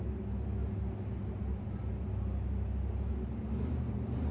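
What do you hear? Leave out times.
Engine of a Chevy Pro Stock two-wheel-drive pulling truck running loud and steady while hooked to a weight sled on the pulling track.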